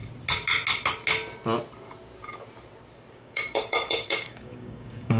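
Crisp tinagaktak pastry snapping and clicking against a ceramic plate: two quick runs of sharp cracks, about six in the first couple of seconds and about five more past the middle. A short hum of a man's voice with falling pitch starts near the end.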